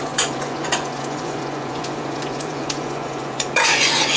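Steady sizzling of food frying in a pan, with a metal spoon clicking against a stainless-steel bowl a few times and a louder scrape near the end.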